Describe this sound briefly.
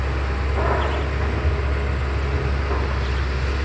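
Caterpillar 320CL long-arm excavator's diesel engine running steadily under work.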